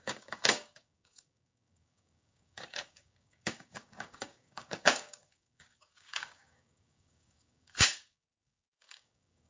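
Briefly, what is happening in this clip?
Plastic Lego bricks of a hand-held Lego gun model clicking and rattling in short bursts as it is handled, with three single sharp plastic snaps standing out as the loudest sounds.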